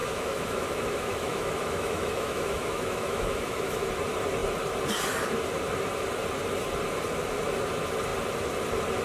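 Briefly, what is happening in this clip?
Chicken vindaloo simmering in a pan on a gas hob at medium heat: a steady bubbling hiss.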